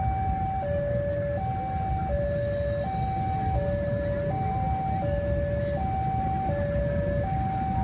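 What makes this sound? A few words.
level crossing alarm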